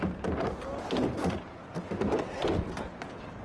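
Skateboards in a concrete bowl: wheels rolling with a string of sharp clacks and knocks from boards hitting the concrete and a wooden obstacle. People's voices call out in the background.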